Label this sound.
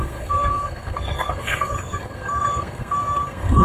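reversing alarm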